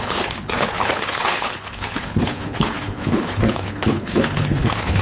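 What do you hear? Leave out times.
Baking paper crinkling and rustling as hands roll it tightly around a soft tuna-loaf mixture and press it into a log.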